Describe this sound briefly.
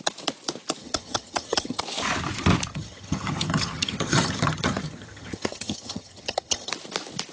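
A rotten log being broken apart by hand and underfoot.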